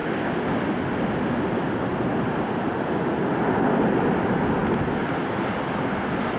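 Ocean surf breaking and washing up a sandy beach, heard as a steady rush of waves, with wind buffeting the microphone.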